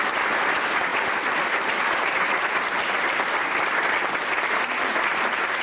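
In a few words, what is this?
applause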